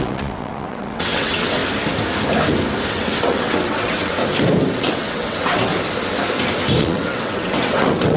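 Kitchen tap running, a steady rushing of water that starts suddenly about a second in, with light knocks of trays and utensils being handled.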